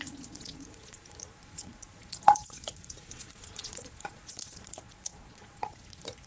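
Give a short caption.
Close-miked eating of ramyeon noodles and tteokbokki: wet chewing, slurping and mouth clicks.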